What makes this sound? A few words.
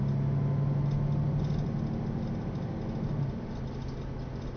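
bus engine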